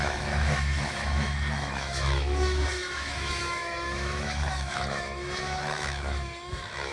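Radio-controlled model helicopter in aerobatic flight: a steady motor-and-rotor whine whose pitch sweeps down and back up as it manoeuvres, most clearly about two and a half to three and a half seconds in.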